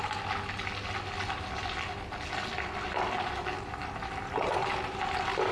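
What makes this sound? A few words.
draining water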